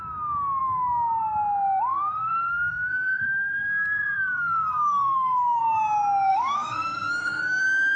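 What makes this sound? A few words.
siren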